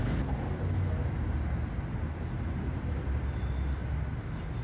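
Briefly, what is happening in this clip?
Outdoor town ambience: a steady low rumble and hiss.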